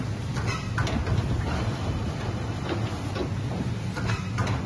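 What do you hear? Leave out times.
Automatic rigid box tray-making machine running with a steady low hum, and a few short sharp sounds from its moving parts at irregular intervals.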